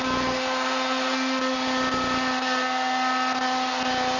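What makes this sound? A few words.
router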